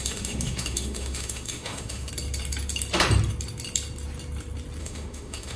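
A xóc đĩa set shaken by the wrist: the counters rattle and click rapidly inside a ceramic bowl capped over a plate, with one louder knock a little after three seconds in.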